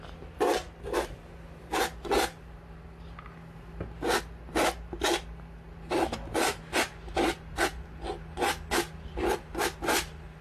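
Palette knife scraping thick paint across canvas in short strokes, about sixteen separate scrapes that come in small groups.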